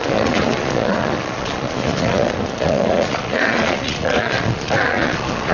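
Black and tan Jack Russell terrier puppies growling as they tug at a toy together, with a few louder yaps in the second half.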